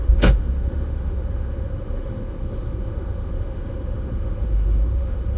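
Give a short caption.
Steady low rumble of a car on the move, heard from inside the cabin.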